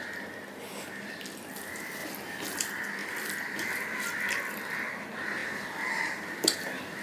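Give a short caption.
Steady close-up sounds of a mouthful of puffed rice and curry being chewed and mixed by hand on a steel plate.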